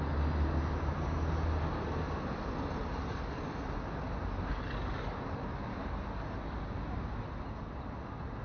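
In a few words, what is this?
traffic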